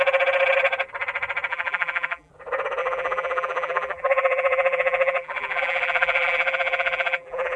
Arcosanti, AZ - Arcosanti's Frogs
This recording was made at Arcosanti, a project by Italian architect Paolo Soleri.
The frogs were inside a cement structure that I initially mistook for a trash can. Later I came to realize that the structure was housing the frogs and was itself an angular futurist rendition of a frog.
From Wikipedia: Arcosanti is an experimental town and molten bronze bell casting community in Yavapai County, central Arizona, 70 mi north of Phoenix, at an elevation of 3,732 feet.